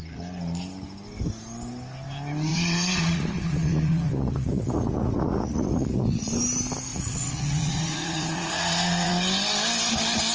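A car engine driven hard on a gymkhana course, its note climbing and dropping again and again as the car accelerates and slows between the cones, with a rough, noisy stretch in the middle.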